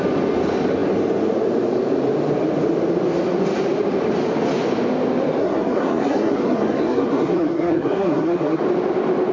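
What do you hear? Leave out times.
Moscow Metro train of 81-717/714 cars pulling out of the station: the traction motors whine in a pitch that rises steadily as the train gathers speed, over the rumble and clatter of the wheels.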